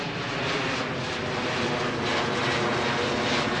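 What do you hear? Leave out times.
Jet engines of a Delta Boeing 737 airliner flying low overhead.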